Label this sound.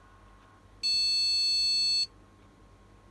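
motherboard speaker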